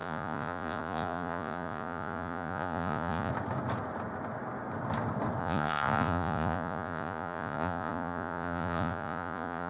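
Steady low engine and road rumble inside a police car's rear passenger compartment as it drives, with a brief louder sound about five and a half seconds in.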